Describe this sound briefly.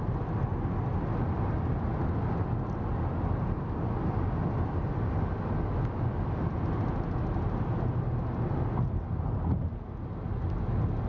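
Steady road and engine noise inside a car's cabin at freeway speed.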